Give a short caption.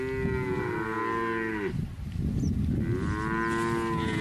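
Cows mooing.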